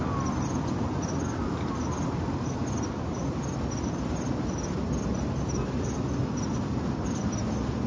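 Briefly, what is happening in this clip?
Crickets chirping in short, high, quickly repeated pulses over a steady low rumble.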